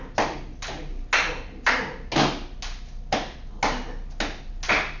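A small group clapping in rhythm as an ensemble percussion piece, about two sharp claps a second in an uneven, changing pattern.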